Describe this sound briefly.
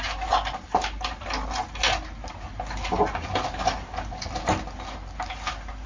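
Hands working at small cable connectors and boards inside a flat-panel TV: faint, irregular light clicks and scratches.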